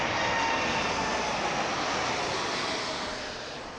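Boeing 747's four jet engines at takeoff power as it climbs out overhead: loud jet noise with a whine that falls in pitch as it passes, fading over the last second or so.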